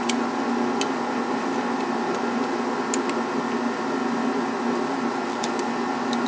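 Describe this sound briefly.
Steady mechanical hum made of several held tones.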